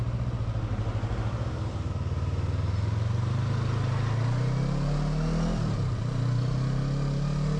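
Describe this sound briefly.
Motorcycle engine running under way, heard from the rider's seat over a steady rush of wind and road noise. Mostly it holds a steady speed.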